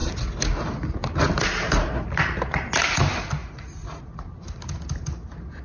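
Sharp clicks as the bottom cover of an LG Gram laptop is pried up by hand and its clips release, about five in the first three and a half seconds, then quieter handling of the case.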